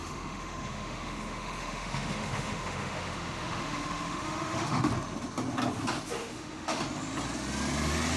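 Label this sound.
garbage truck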